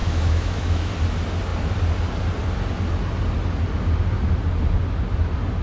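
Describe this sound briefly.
Steady low rumbling noise with a fainter even hiss above it.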